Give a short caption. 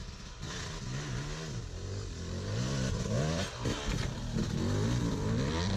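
Dirt bike engine revving up and down over and over, getting louder as the bike rides up close and works its way over a small gap jump.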